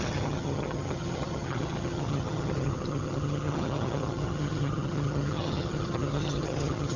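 Steady low rumbling background noise.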